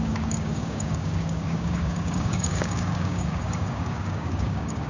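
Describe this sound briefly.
Dogs playing, with the metal tags on their collars jingling in many short clicks, over a steady low hum.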